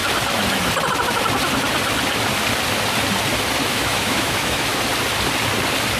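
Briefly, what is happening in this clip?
Small waterfall spilling down a rock face into a shallow pool: a steady rush of falling and running water.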